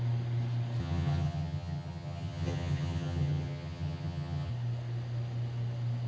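Stand-up tanning booth running with its lamps lit: a loud, steady low electrical hum from the ballasts over the rush of the booth's large cooling fan.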